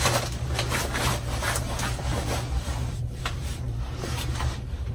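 Soft, irregular rustling and rubbing of clothing close to the microphone as an arm moves, over a low steady hum.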